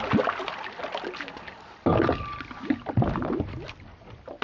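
A fish clamped on the bait thrashing at the water's surface beside the boat, splashing in irregular bursts, with a loud splash about two seconds in and another near the end.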